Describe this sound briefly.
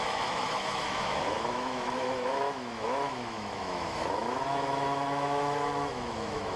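Go-kart engine running under the driver's seat, revving up and down through the corners so its pitch keeps rising and falling.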